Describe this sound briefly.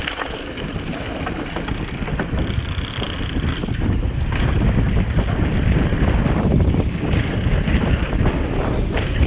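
Wind buffeting an action camera's microphone and mountain bike tyres rumbling on a downhill descent, with frequent short rattles and knocks from the bike over bumps.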